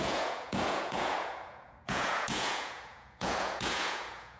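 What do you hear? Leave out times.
Rubber mallet knocking on laminate flooring planks, tapping the click-lock joints shut.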